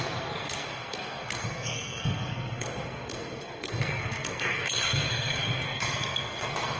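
Badminton rally: a string of sharp racket strikes on the shuttlecock, with short squeaks of court shoes and thuds of players' footfalls between them.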